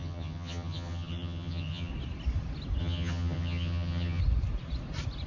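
Close-up eating sounds: chewing, with a plastic spoon clicking and scraping in a foam cup, over a low rumble of mouth and handling noise that grows louder in the second half. Birds chirp faintly about one to three seconds in.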